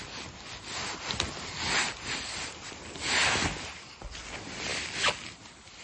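Rustling of grass, moss and clothing as a gloved hand brushes through the forest-floor grass, in several soft rustles about a second apart.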